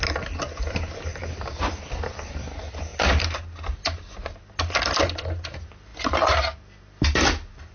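Manual die-cutting machine being run, with a low rumble as the plate sandwich rolls through, and sharp clacks of the cutting plates being handled, the loudest about three seconds in.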